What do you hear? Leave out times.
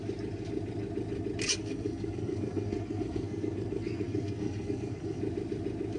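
Car engine with no exhaust system idling, heard from inside the cabin as a steady low drone.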